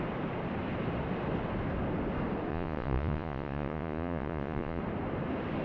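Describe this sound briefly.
Whitewater rapids rushing and splashing loudly around an open canoe.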